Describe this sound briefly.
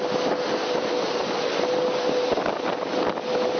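Powerboats running at high speed through choppy open sea: a steady engine hum under rushing water and spray, with heavy wind buffeting the microphone.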